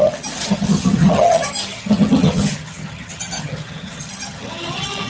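Mother goat bleating to her newborn kids in short low calls, loudest about half a second in and again about two seconds in, followed near the end by a higher bleat that rises and falls.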